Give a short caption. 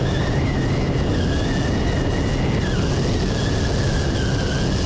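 Kodiak 100's Pratt & Whitney PT6A turboprop engine and propeller running in flight: a steady deep drone with a thin high turbine whine over heavy wind rush on the wing-mounted microphone.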